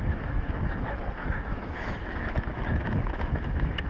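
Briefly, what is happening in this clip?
Wind buffeting the microphone of a camera riding on a mountain bike, over the rumble of knobby tyres rolling on a dirt track, with scattered clicks and rattles from the bike.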